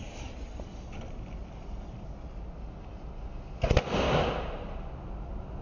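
Jumping-jack firecracker going off: a tight cluster of two or three sharp bangs about four seconds in, followed by a short hiss as it fizzles. Before that, only a few faint clicks and a brief high hiss over a steady outdoor background.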